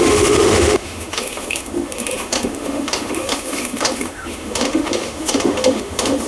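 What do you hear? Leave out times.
Metal lathe running steadily while turning a nylon hammer face, a constant motor hum with a held mid-pitched tone.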